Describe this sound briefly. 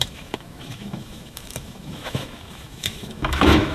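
Scattered clinks and knocks of dishes and cutlery being handled.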